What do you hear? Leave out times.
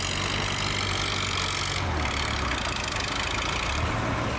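Antique farm tractor engine running steadily.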